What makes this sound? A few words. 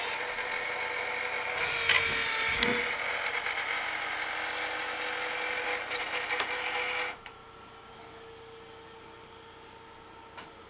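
rotor motor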